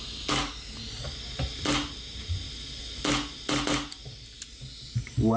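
About six sharp, irregularly spaced clicks from a Polarstar F2 HPA airsoft gun being handled with air connected, over a faint hiss of compressed air leaking. The owner puts the leak down to faulty solenoids.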